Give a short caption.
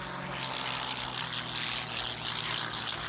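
Game Composites GB1 GameBird aerobatic plane's six-cylinder Lycoming engine and propeller running hard through manoeuvres.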